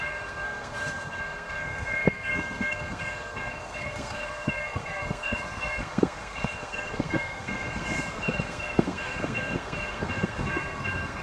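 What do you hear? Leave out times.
Level-crossing warning bells ringing in a steady repeating pattern.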